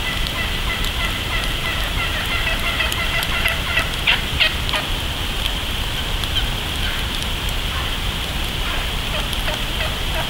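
Wild turkey tom gobbling, the spring breeding call, as a run of quick rolling notes in the first half, loudest about four and a half seconds in, with fainter calls later, over a steady background hiss.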